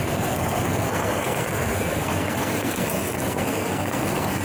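Steady rain falling, a continuous even hiss with a few scattered light ticks of individual drops.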